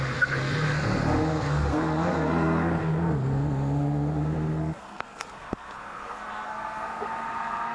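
Rally car engine at high revs passing close, its pitch rising and falling with the throttle and gear changes; the sound cuts off abruptly about four and a half seconds in. After that a more distant rally car engine is heard approaching, its pitch climbing steadily.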